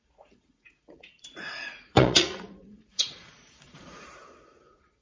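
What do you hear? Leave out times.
Close handling noise: rustling.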